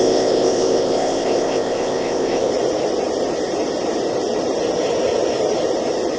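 Hand-held hair dryer blowing steadily, a constant airy hiss, drying a Persian cat's fur after its bath.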